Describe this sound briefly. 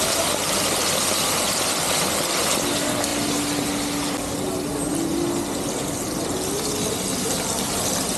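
Floured frog pieces deep-frying in a wok of hot oil: a steady sizzle over the constant roar of the stall's gas wok burner.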